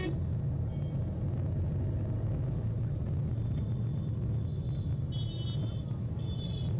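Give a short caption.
Steady low rumble of a vehicle driving, heard from inside.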